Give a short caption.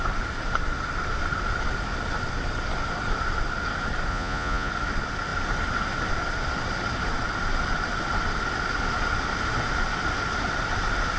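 Mountain stream water rushing steadily through a rocky gorge, a dense even noise.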